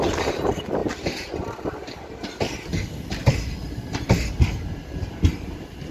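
Passenger coaches of the Begampura Express rolling past with a steady rumble. The wheels give clickety-clack knocks over the rail joints roughly once a second, loudest in the second half.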